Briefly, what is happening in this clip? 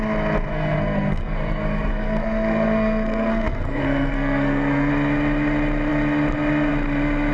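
Motorcycle engine heard from an onboard camera at track speed, its pitch gliding down and up with the throttle and stepping sharply at gear changes, over steady rushing noise.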